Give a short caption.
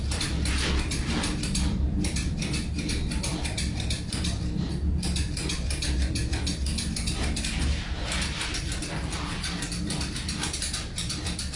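Small dog panting rapidly, with grooming scissors snipping close to its face.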